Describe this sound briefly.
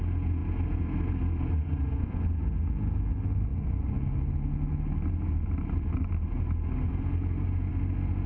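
ATV engine running under way, heard from on board the machine: a steady low drone whose pitch rises and falls several times as the throttle changes.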